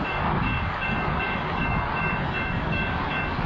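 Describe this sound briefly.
Railroad grade-crossing bell ringing in the distance with an even repeated ding, over a steady low rumble.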